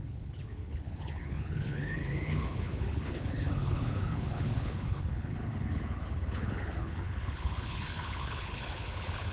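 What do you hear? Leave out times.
Street traffic: a steady low engine rumble from tuk-tuks, motorbikes and cars.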